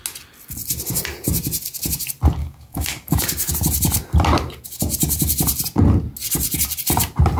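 Toothbrush bristles scrubbing a wet metal control knob: quick back-and-forth scratchy strokes in short runs with brief pauses, and soft knocks as the knob shifts in the fingers.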